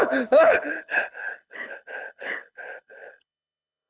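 Frightened screaming of "ah!", loud at first, then breaking into a string of shorter, fainter cries about three a second that die away a little after three seconds in.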